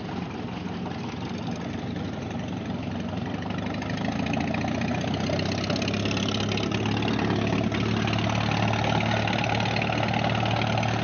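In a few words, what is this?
tractor engine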